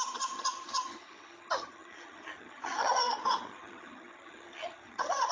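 Baby laughing in bouts of quick, high-pitched laughs: a run of them at the start, a longer burst around the middle, and another run near the end.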